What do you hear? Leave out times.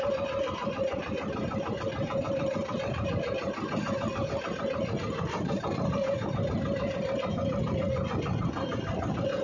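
Small outrigger fishing boat's engine running steadily, a constant drone with a wavering tone.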